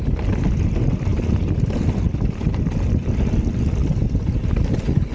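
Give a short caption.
Steady low wind rumble buffeting a rider's camera microphone during a mountain bike ride along a dirt trail.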